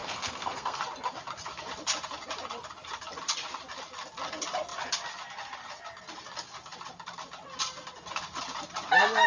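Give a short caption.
Caged Boston Roundhead gamecocks crowing.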